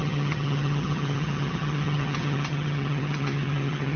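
John Deere farm tractor's diesel engine running steadily while the tractor is stuck in deep mud and being pulled on by a tow rope. A few sharp clicks are heard in the middle.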